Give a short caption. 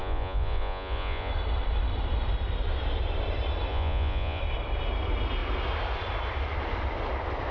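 Boeing 777 jet engines on final approach and landing.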